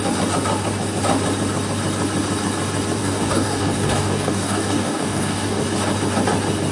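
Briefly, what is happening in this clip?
Old toolmaker's lathe running under power with its flat-belt drive, the tool turning a taper on a spinning cast aluminium cylinder: a steady machine hum under the hiss of the cut.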